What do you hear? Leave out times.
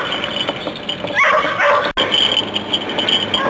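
Belgian Shepherd (Tervueren) dog barking.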